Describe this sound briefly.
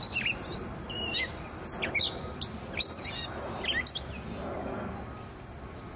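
Gray catbird singing.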